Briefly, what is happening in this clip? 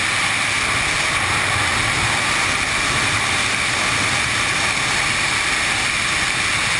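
Steady, loud rush of freefall wind buffeting a helmet-mounted action camera's microphone.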